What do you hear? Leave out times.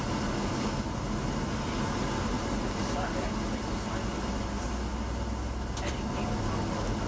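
Tour coach driving at road speed, heard from inside the cabin: a steady low engine rumble with tyre and road noise.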